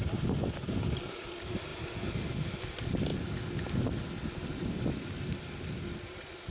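Wind buffeting the microphone of a mountain bike rider rolling on a paved road, in uneven gusts. A thin high-pitched whine comes and goes over it, and a sharp click sounds near the end.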